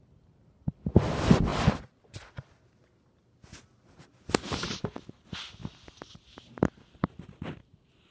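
Handling noise on the recording phone: rubbing and rustling with a series of sharp taps and clicks, as if the lens and microphone are covered by hand. The loudest part is a rush of rubbing about a second in.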